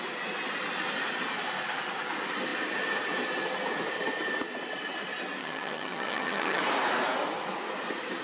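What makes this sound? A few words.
steam train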